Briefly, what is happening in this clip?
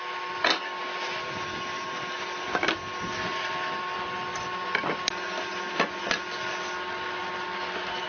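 A steady machine hum in a workshop, with a scatter of sharp wooden knocks and clacks, about seven of them at uneven intervals, as pieces of wood are handled.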